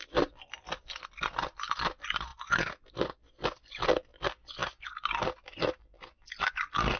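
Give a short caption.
Close-miked crunching and chewing of hard ice cubes.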